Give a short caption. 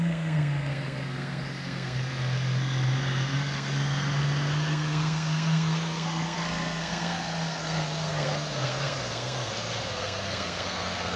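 Heavy super stock diesel pulling tractor running flat out against the pulling sled.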